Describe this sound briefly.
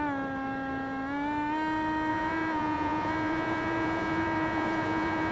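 Electric motor and propeller of a Theory Type W flying wing heard from its onboard camera: a steady pitched whine that steps up and down in pitch with the throttle.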